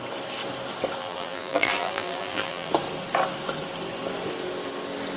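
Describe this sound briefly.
Wooden spatula stirring a simmering pork-rib and potato curry in a nonstick frying pan.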